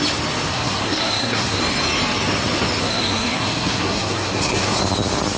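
Steady industrial machinery noise with brief high metallic squeals coming and going, and a few clinks of aluminium parts being shifted in a steel tray.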